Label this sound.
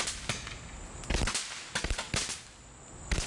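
Roman candle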